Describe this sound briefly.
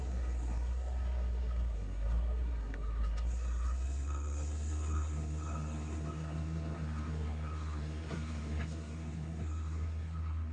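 Diesel engine of heavy earthmoving machinery running under varying load.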